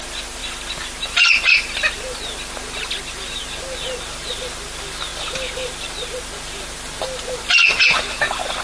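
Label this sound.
bird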